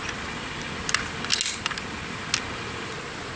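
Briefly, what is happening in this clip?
Sharp clicks from PCP air rifles.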